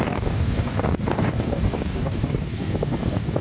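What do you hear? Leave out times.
Wind buffeting a phone microphone held at a moving car's window.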